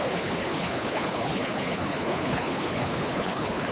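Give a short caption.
River rapids rushing steadily over rocks: an even, unbroken noise of white water.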